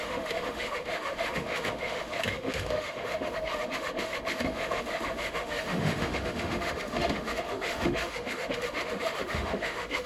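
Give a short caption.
Wire whisk beating eggs in a plastic bowl.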